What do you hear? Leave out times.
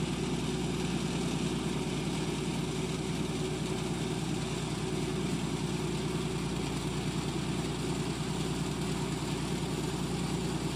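Woodland Mills portable bandsaw mill running steadily, its gas engine driving the band blade through a log.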